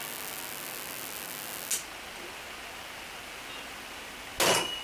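Capacitor-discharge magnet charger: a sharp click about two seconds in as a faint hiss stops, then a loud sharp bang with a brief metallic ring near the end as the charged capacitors discharge through the fixture and magnetize an e-rickshaw motor magnet.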